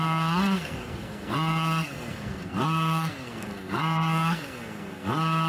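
26cc two-stroke engine of an HPI Baja 5T gas RC truck revving in five quick, evenly spaced bursts. Each burst jumps to a steady high pitch, holds for about half a second, then falls back to idle.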